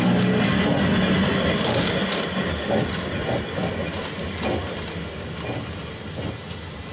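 Small narrow-gauge diesel locomotive running past at low speed and moving away, its engine fading steadily. The wheels knock over rail joints at intervals as it goes.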